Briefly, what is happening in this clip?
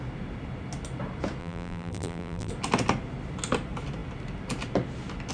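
Computer keyboard typing: scattered key clicks, a few at a time.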